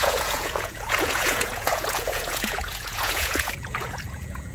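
Water splashing and sloshing in shallow water for about three and a half seconds, then dying down to a few faint drips and trickles.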